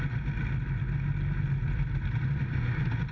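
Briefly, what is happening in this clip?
Dirt track micro stock race car's engine running hard and steady as the car laps, heard from inside the cockpit, with little rise or fall in pitch.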